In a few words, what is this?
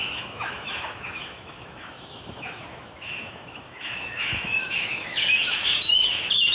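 songbird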